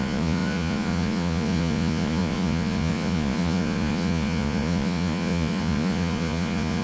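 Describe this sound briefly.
Steady hum of dairy-barn machinery: one even droning tone with overtones and a low, regular pulsing underneath.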